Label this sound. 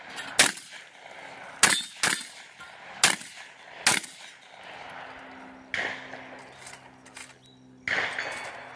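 shotgun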